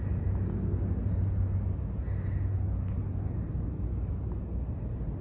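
A steady low rumble of outdoor background noise, with no distinct events standing out.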